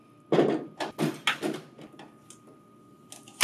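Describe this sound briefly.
Orange packing tape being peeled off the grey plastic paper transport unit of a Lexmark staple, hole-punch finisher, with plastic clicks and knocks as the part is turned over and set down on the table.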